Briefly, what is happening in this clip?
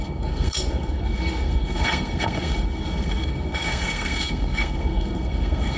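Garden shears snipping.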